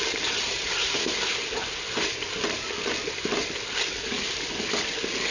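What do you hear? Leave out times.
Onions and red chilli masala sizzling as they fry in oil in an aluminium pot, stirred with a wooden spoon that scrapes and knocks against the pot.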